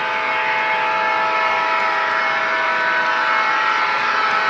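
MTH Railking CitiRail ES44AC model diesel's onboard sound system blowing its air horn in one long held chord, starting suddenly, over the running rumble of the locomotive on three-rail track, growing slightly louder as it approaches.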